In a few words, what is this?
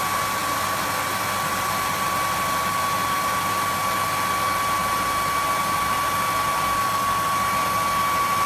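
hair dryer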